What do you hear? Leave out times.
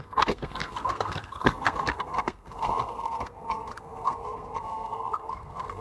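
Wind rushing over a bike-mounted camera and tyre noise on asphalt while a road bike descends at speed.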